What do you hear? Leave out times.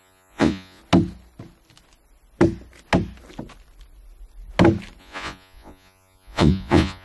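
Two adzes chopping into a tree in turn: about thirty solid wooden blows, often in quick pairs, each with a short ring, over a very clean, quiet background.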